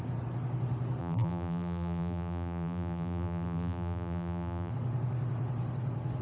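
Steady low drone of a car being driven, heard from inside the cabin: engine and road noise.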